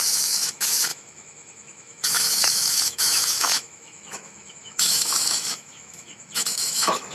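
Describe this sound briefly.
Stick (MMA) arc welding.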